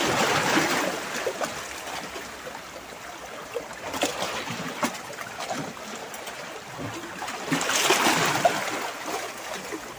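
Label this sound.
sea water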